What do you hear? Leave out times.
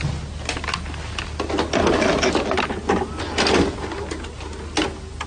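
Irregular light taps and clicks, coming in loose clusters, over a faint steady low hum.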